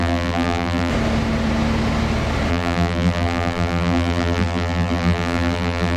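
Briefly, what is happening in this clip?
Fire apparatus engines running steadily at the fire scene, a constant low mechanical drone with several steady hums.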